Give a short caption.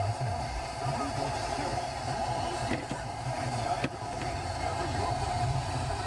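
Car FM radio tuned to 106.5 picking up a weak, distant station: a garbled broadcast voice buried in static and interference, over the low rumble of the car.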